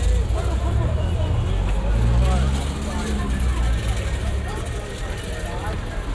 Hillbrow, Johannesburg, South Africa - Eviction
Eviction without relocation of tenants. ‘Jozi my Jozi’ field recording of an eviction in process on quartz street downtown.